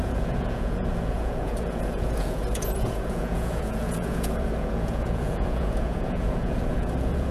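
Four-wheel drive heard from inside the cabin, its engine and tyres droning steadily as it crawls over a rough dirt track, with a few sharp knocks and rattles a few seconds in.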